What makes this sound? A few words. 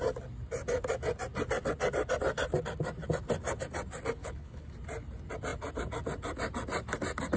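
knife cutting paper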